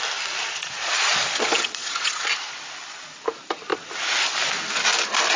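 Soft hiss as a long gas lighter lights a solid-fuel tablet, followed by scattered light metallic clicks and knocks as a mess tin is set down on the stove's mesh grate. Another stretch of hiss comes near the end.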